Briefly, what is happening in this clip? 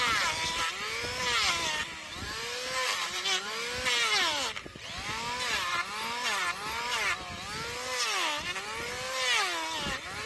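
Electric hoof-trimming machine cutting into a mule's thick, overgrown hoof horn.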